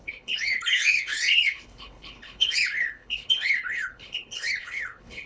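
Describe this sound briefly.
Small pet parrots calling out.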